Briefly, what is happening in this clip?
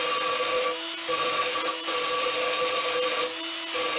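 Electric starter motor of a Znen 50cc four-stroke scooter cranking the engine with the spark plug out, to test for spark.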